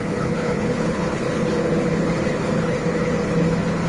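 Steady mechanical hum with a few steady tones from cold-room refrigeration equipment running. The freezer's compressor has cut out at its −20 °C set point and only its fan is running.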